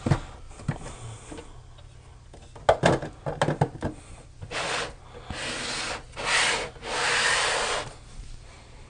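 Handling noise of a plastic LEGO building being handled: a few light clicks, then several rubbing swishes in the middle.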